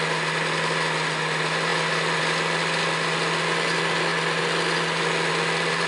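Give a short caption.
Countertop blender running steadily, its motor humming as the blades blend blueberries and yogurt into a smoothie.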